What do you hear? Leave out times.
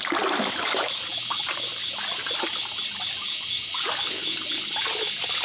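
Water splashing and trickling in a shallow stream, with repeated sharp splashes. A steady high-pitched buzz runs underneath through much of it.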